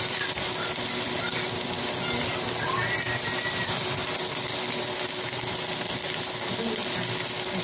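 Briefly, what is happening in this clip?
Sliced garlic sautéing in hot oil in a frying pan: a steady sizzle with fine crackles throughout.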